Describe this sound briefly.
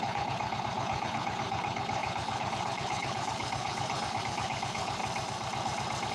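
Single-cylinder diesel engine of a 12-horsepower two-wheel power tiller running steadily with an even, rapid firing beat.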